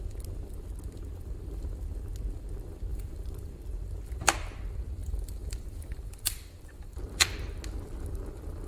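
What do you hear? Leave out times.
Campfire burning.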